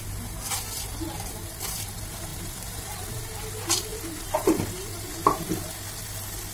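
Fish curry in a metal kadai simmering with a faint sizzle as it comes up to the boil, with a few light clicks and knocks of a spoon against the pan.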